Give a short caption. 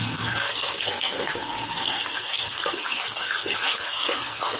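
Chicken leg pieces shallow-frying in hot oil in a non-stick pan: a steady sizzle with fine scattered crackles.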